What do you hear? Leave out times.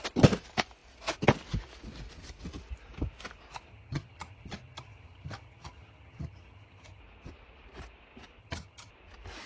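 Hand tools working on drywall. First a utility knife cuts plasterboard and a metal taping knife scrapes in scattered strokes.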